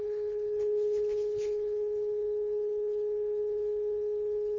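Steady single tone from the Uniden 2020 transceiver's speaker: the signal generator's test signal being received while the RF preamp's output coil is peaked for alignment. The tone grows a little louder about a second in as the coil comes onto peak, with a few faint clicks from the alignment tool.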